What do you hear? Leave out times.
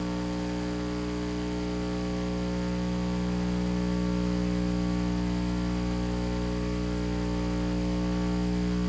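Steady electrical mains hum on the audio feed: a constant low buzz with a stack of overtones, unchanging throughout.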